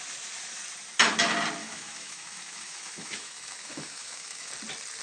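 Diced food sizzling in a frying pan on a gas hob, a steady hiss, with a sudden louder burst about a second in and a few light knocks.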